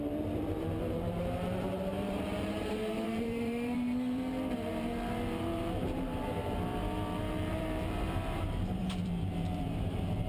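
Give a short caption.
Race car engine heard from inside the cockpit, revving up through the gears with a drop in pitch at each upshift.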